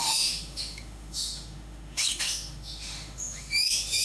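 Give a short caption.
Lovebird chick about a month old giving raspy, rapidly pulsed food-begging squawks while being syringe-fed formula. The calls come in repeated bursts.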